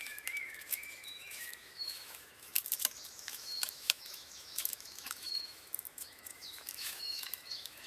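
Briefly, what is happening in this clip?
A knife blade scraping and peeling bark from a wooden log in irregular strokes.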